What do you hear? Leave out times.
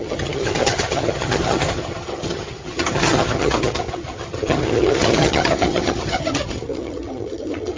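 Domestic pigeons cooing over and over in low, warbling coos.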